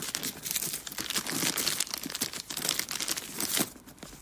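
Clear plastic protective wrap on a new handbag's handle crinkling as hands grip and move it, a dense run of irregular crackles that dies down near the end.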